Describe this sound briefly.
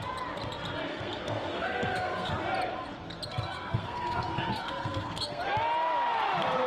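Live basketball game on a hardwood court: the ball bouncing amid overlapping shouts from players and spectators.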